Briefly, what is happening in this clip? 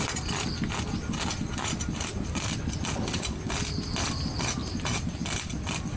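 Cleaver blade scraping the scales off a whole red fish on a wooden chopping block: rapid, irregular rasping scrapes, over a steady low hum and a faint, repeated high chirping.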